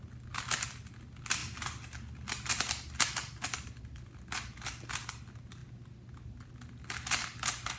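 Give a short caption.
3x3 Rubik's Cube being turned by hand.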